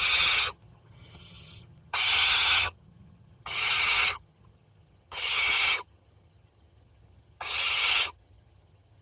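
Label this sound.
barn owl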